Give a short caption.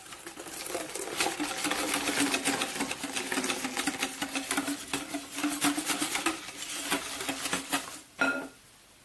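Wire whisk beating against a glass bowl, a fast run of light clicks, while hot milk is poured into whisked egg yolks and sugar to temper them for pastry cream.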